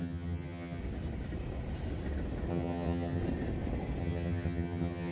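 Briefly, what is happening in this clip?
Covered hopper cars of a BNSF freight train rolling past close by: a loud, steady rumble and rattle of steel wheels on the rails.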